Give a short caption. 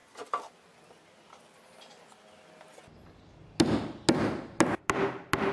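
Power drill running steadily as it bores into a pine board.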